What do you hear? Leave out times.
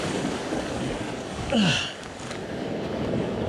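Ocean surf surging and washing against the rocks below, with wind on the microphone.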